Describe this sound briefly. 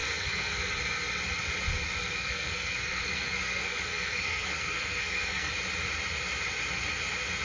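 KitchenAid 3.5-cup mini food processor running on its chop setting, its motor whirring as the blade grinds spices, oil and water into a wet paste.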